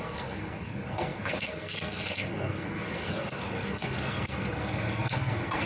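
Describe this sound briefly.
Hands rubbing ginger-garlic-green-chilli paste into raw beef chops: faint wet squishing, with a few sharp clicks.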